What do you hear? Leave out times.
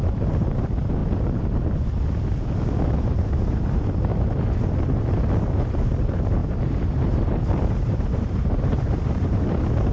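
Steady wind noise buffeting the microphone of a camera on a moving car, over low road rumble from driving at speed.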